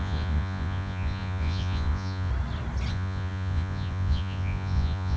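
Small birds chirping in short, scattered calls over a steady low rumble.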